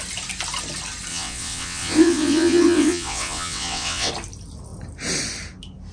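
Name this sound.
running water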